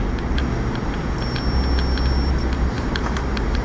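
Light, uneven clicking and ticking, a few clicks a second, over a steady low hum, with a brief faint high whine in the middle.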